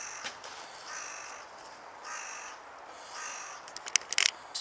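A bird calling four times, each call about half a second long and about a second apart, followed near the end by a few sharp clicks.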